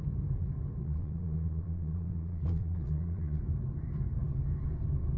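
Steady low rumble of a small Maruti Suzuki car's engine and tyres, heard from inside the cabin as it drives slowly.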